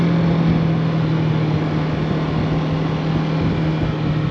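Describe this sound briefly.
Kawasaki Versys 650's parallel-twin engine running under load as the bike rides along a gravel road, over steady wind and tyre noise.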